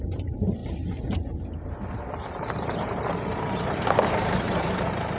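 Vehicle on the move: a steady low engine rumble with road and wind noise that grows louder and fuller about two seconds in.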